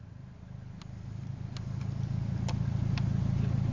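Nissan S13 drift car's engine running with a low, steady rumble that grows steadily louder, a car with a stall problem that keeps dying. A few faint clicks are heard in the first three seconds.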